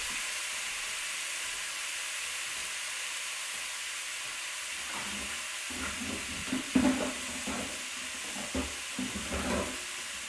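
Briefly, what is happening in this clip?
Steak bites sizzling in olive oil in a hot non-stick pan: a steady frying hiss that slowly eases.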